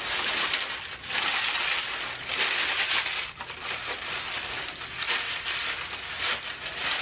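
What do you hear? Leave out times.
Subway sandwich paper wrappers crinkling and crackling as they are unwrapped and folded back by hand, a steady run of rustling with a few brief pauses.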